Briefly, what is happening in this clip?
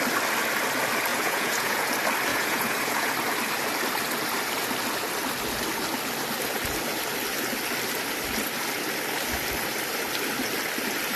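Small mountain brook running over rocks.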